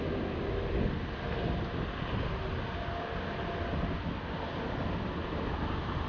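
Wind buffeting the microphone: a steady low rumble of noise with no distinct events.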